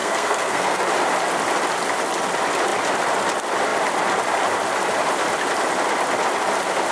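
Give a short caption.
Heavy cloudburst rain falling steadily on a gravel road and tall grass: a dense, even hiss of countless drops that doesn't let up.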